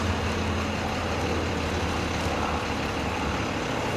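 A vehicle engine idling, a steady low hum.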